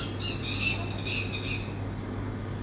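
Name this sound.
birds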